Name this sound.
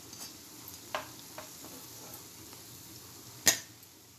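frying food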